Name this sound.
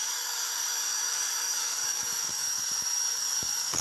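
angle grinder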